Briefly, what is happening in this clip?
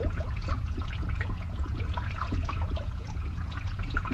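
Water trickling and draining through a pipe over a steady low hum from a pump.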